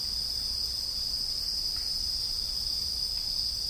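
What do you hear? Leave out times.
A chorus of bell crickets (suzumushi) singing steadily in one high, shrill band.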